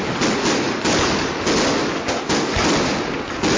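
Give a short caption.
Fireworks display.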